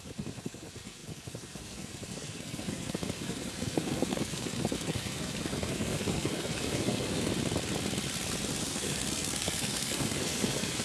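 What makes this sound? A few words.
aircraft engine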